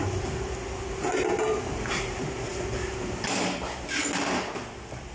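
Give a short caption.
Aluminium cooking pots and lids clanking a few times in short separate clatters, over a faint steady hum.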